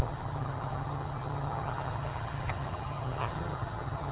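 Steady, high-pitched chorus of insects trilling, with a faint low steady hum underneath.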